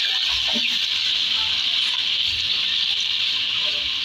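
Chopped onions sizzling in hot oil in a non-stick wok: a steady high hiss. A silicone spatula stirs them, with a few soft touches early on.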